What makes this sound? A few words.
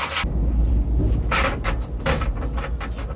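metal parts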